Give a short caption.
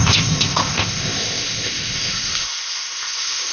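Onion, garlic and sliced mushrooms sizzling in a metal wok while a spatula stirs them, scraping and clacking against the pan many times.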